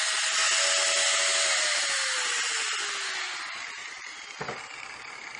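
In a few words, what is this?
angle grinder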